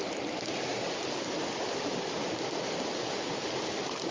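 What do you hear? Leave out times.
Campfire crackling with a skillet of hot olive oil on it.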